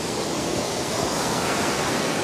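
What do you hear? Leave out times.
Atlantic Ocean surf: waves breaking and washing up the sand. Four waves swell and crash as rushes over a steady wash of churning water.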